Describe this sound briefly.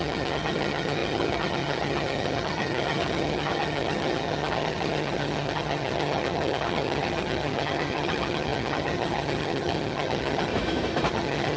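Freight train of covered hopper cars rolling past, steel wheels clicking and clattering on the rails over a steady rumble.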